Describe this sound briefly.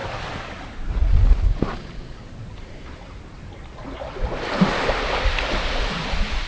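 Sea water surging and washing in a narrow rocky gully.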